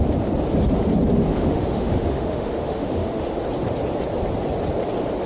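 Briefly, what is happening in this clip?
Steady rain falling.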